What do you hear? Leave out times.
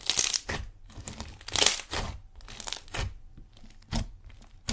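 Hands squeezing, stretching and pressing slime studded with foam beads, giving a dense run of crisp crackles, sticky tearing and small popping clicks.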